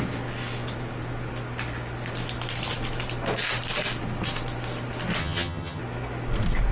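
Foil trading-card pack wrappers crinkling and tearing as packs are handled and opened, in faint scattered rustles that are busiest around the middle. A steady low hum runs underneath, and a soft low thump comes near the end.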